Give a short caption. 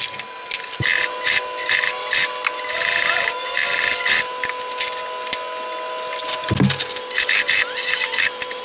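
A 1957 PFAFF 230 light industrial sewing machine stitching canvas in several short runs, its needle mechanism clattering rapidly.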